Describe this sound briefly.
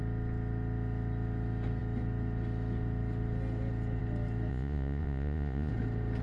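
Steady electrical hum of a Shinano Railway SR1 series electric train, heard as a stack of unchanging tones with no rise or fall in pitch.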